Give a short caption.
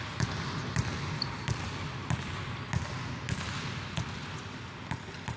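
Basketball dribbled on a hardwood court in a large empty arena.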